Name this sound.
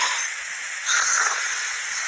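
snoring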